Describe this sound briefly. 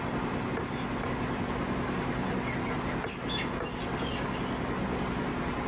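Meat cleaver chopping raw chicken on a thick wooden stump chopping block: about a dozen sharp knocks at uneven intervals, over steady background noise with a low hum.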